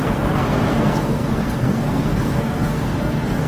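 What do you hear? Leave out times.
Cabin noise of a Chinese high-speed train running at about 300 km/h: a steady rumble and rush.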